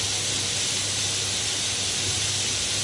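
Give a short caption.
Diced pork belly and garlic sizzling in hot oil in a steel wok.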